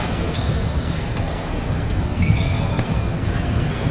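A badminton rally on a hardwood gym floor: sharp racket strikes on the shuttlecock and short, high squeaks of court shoes as the players move, over a steady murmur of voices in a large hall.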